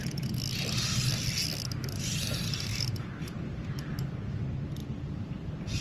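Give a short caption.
Spinning reel cranked in short whirring bursts, about four of them, while a hooked fish is played on a bent rod. A steady low rumble runs underneath.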